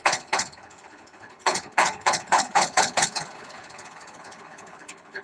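Single-cylinder diesel engine on a concrete mixer being hand-cranked. It gives a run of loud, sharp chuffs that speed up and then stop, followed by a lower whir that fades away.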